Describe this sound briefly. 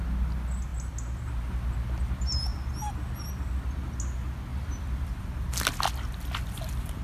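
Outdoor woodland ambience: birds chirping here and there over a steady low rumble.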